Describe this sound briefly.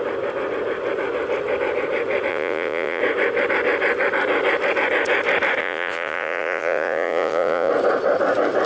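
A G-scale model freight train of open wagons rolling past close by: the steady rasping rumble of small wheels on the rails.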